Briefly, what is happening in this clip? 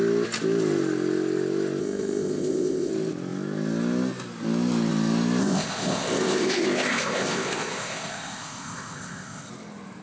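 Minibike engine revving as the bike pulls away and rides off, its pitch climbing and dropping again and again with the throttle.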